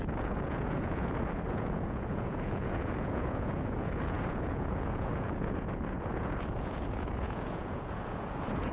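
Loud, steady rush of wind buffeting the microphone of a camera mounted on a hang glider in flight, easing slightly about seven and a half seconds in.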